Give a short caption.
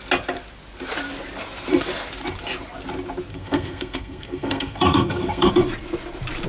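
Hands working on parts under a classic Mini's dashboard: irregular clicks, knocks and light clattering rattles.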